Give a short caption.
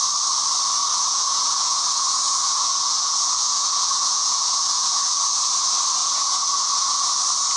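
A dense chorus of 13-year periodical cicadas (Brood XIX), countless males giving their mating calls at once. It makes a loud, unbroken drone, a low hum with a higher hiss layered over it, like electrical motors or pumps running.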